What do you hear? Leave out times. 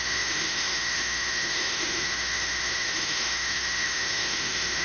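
Belt grinder with a 120-grit belt and a surface-grinding attachment grinding the flats of a Damascus steel blade.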